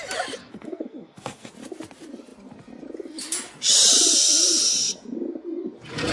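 Turtledove cooing, a run of low soft coos, broken about three and a half seconds in by a long shushing "shh".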